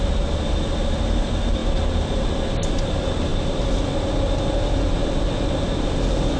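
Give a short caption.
Steady engine and road rumble of a car driving, picked up by a dashcam microphone inside the cabin.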